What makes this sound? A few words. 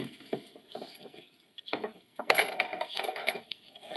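metal parts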